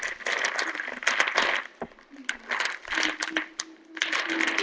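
Clear plastic wrapping crinkling and rustling as hands handle it, in uneven bursts with short pauses.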